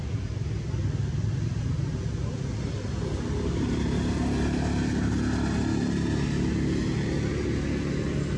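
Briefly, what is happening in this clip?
Motor vehicle engine noise: a steady low hum.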